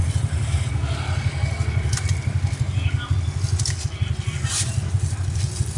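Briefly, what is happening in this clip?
A motorbike engine idling close by, a steady low hum, among street traffic. Faint voices, and now and then a short click or rustle of food being packed in plastic bags and banana leaf.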